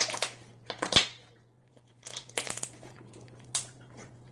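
Handling noise: four or so short rustling, scrunching bursts with quiet gaps between them.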